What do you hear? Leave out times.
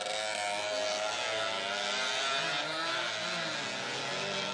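Two racing motorcycles' engines revving hard as they climb past, their pitches rising and falling with each gear and throttle change.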